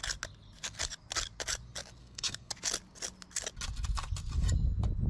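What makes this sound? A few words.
leaf blower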